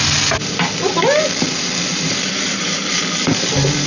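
Chicken strips frying in hot oil in a non-stick pan: a steady sizzling hiss, with two brief clicks, one about half a second in and one near the end.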